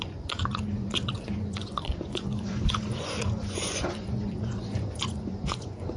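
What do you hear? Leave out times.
Close-up chewing of soft rice and dal, eaten by hand, with many small wet mouth clicks and lip smacks.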